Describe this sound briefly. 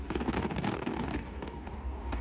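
Aerial fireworks exploding.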